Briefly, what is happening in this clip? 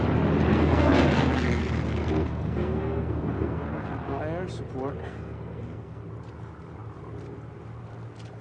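Piston-engine propeller aircraft flying low overhead with a steady engine drone.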